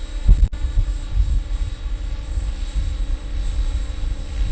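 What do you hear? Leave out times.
Radio-controlled model helicopter flying, its rotor noise and steady motor whine mixed with heavy wind rumble on the microphone.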